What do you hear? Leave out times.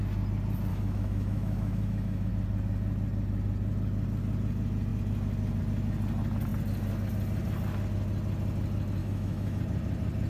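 The 400 cubic-inch V8 of a 1965 Oldsmobile Cutlass 442 idling steadily, heard from inside the car.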